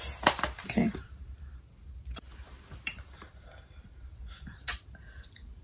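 Thin clear plastic clamshell container crackling as its lid is handled, then a few sharp clicks of the plastic, the sharpest about four and a half seconds in.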